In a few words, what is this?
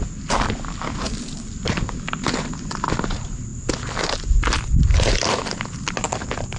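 footsteps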